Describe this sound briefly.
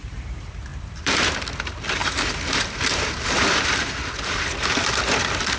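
Dry palm fronds rustling and crackling as they are handled and shifted.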